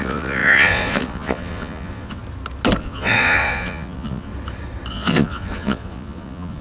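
Tin snips cutting through the excess end of a metal-cored rubber door weatherstrip: crunching squeezes of the blades and two sharp snaps, about two and a half seconds in and again about five seconds in.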